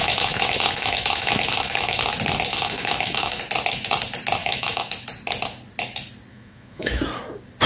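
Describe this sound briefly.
Six-cylinder rotary Stirling engine running, the metal ball bearings inside its glass cylinders clicking in a rapid, even tick.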